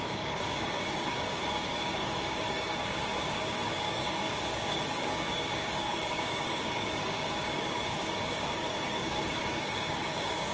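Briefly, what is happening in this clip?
Suction table's vacuum motor running steadily with a constant whine, pulling wet paper pulp down into the leaf-cast areas of a comic book's wrap.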